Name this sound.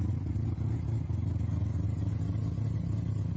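car engine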